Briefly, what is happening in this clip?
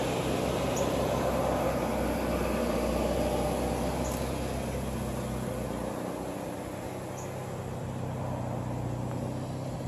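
Many honey bees buzzing steadily as they forage on Japanese knotweed blossoms.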